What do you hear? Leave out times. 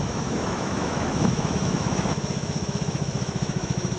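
Go-kart engine running hard on track, heard from the kart itself, rising and falling with the throttle through the corners.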